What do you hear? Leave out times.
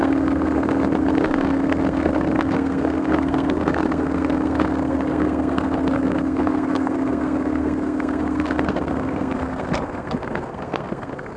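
Motorcycle engine running at a steady cruising speed, with wind rushing past the microphone.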